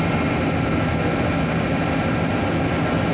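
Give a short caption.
Steady mechanical hum and hiss of powered-up machine-shop equipment, with faint steady whining tones and no clear strokes or changes.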